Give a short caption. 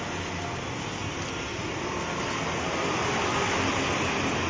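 Steady road traffic noise that grows slowly louder.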